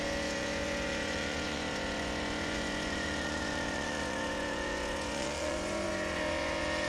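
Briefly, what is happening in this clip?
Pickup truck's engine held at high revs in a burnout, the rear tyres spinning and smoking; the revs rise and fall again and again.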